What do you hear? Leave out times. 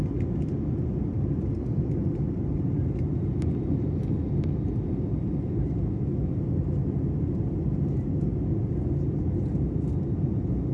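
Steady, loud engine and airflow noise heard inside the cabin of an Airbus A320neo in flight after takeoff, a deep even rumble with no changes, with a few faint ticks.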